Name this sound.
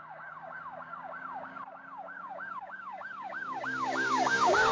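siren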